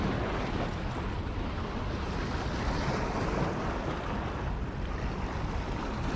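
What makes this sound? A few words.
rushing water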